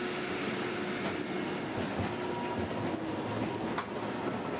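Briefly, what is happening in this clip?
Dragon's Challenge (Chinese Fireball) inverted roller coaster train rolling along its track, heard from a seat on board: a loud, steady rush and rumble with a few sharp clicks, as the train moves from the station toward the lift hill.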